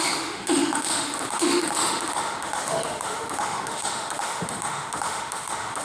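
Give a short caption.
Table tennis rally.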